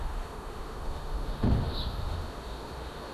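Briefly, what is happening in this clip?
Outdoor background.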